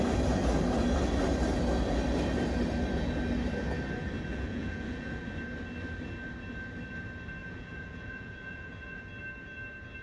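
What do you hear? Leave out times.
Union Pacific freight train rolling through a grade crossing.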